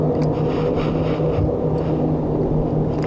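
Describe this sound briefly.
A small fishing boat's motor humming steadily.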